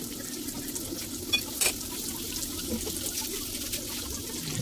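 Breaded chicken fillets frying in oil in a pan, a steady sizzle, with one sharp clink about two seconds in.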